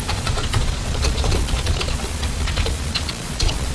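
Typing on a computer keyboard: a faint, irregular run of quick key clicks.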